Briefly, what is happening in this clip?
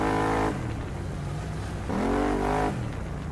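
Arctic Cat Wildcat X side-by-side's V-twin engine revving hard under racing load, its pitch climbing in long sweeps and dropping away again several times as the throttle is opened and closed.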